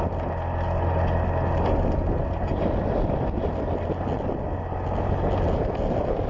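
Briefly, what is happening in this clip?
Side-by-side UTV engine running with a steady low drone while driving up a rocky dirt trail, with constant rumble from the tyres and chassis over the stones.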